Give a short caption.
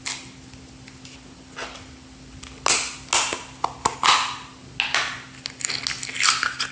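Slime being worked by hand, crackling and popping in dense bursts with short pauses between them.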